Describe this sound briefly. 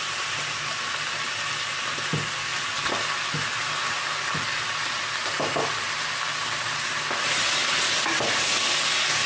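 Pork, carrots and potatoes sizzling in a pot on the stove, with occasional light knocks of utensils.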